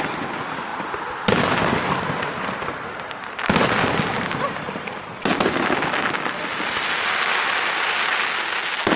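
Aerial fireworks shells bursting: four sharp bangs, the third a quick double, with a crackling hiss from the burning stars between them.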